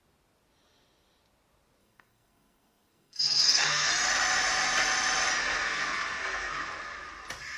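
Electric scooter's brushless (BLDC) motor, run from a 144-volt controller, spinning up suddenly about three seconds in with a high whine made of several tones. It holds steady, then slowly fades and stops near the end.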